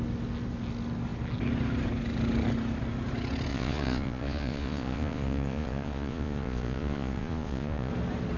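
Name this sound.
engine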